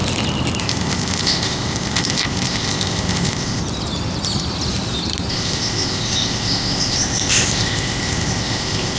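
Dry driftwood twigs cracking sharply a few times as kindling is laid on glowing embers, over a steady low outdoor rumble, with small birds chirping.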